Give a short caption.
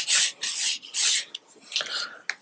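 Fingertip rubbing gilding wax along the black construction-tape edge of a notebook cover.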